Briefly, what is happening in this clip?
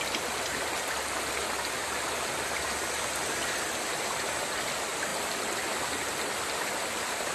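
Steady rush of flowing river water.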